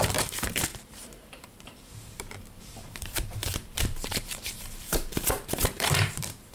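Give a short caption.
Tarot cards being handled and laid down on a wooden tabletop.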